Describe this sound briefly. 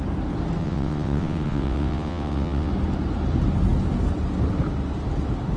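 Car driving on a wet road, heard from inside the cabin: a steady low engine and road noise.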